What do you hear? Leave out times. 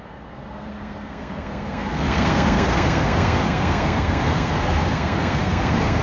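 Great Western Railway Class 800 IET express train passing through the station.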